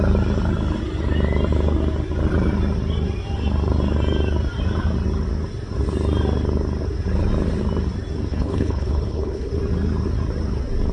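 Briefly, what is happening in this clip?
Domestic cat purring faintly while being stroked, a low rumble that swells and eases with each breath.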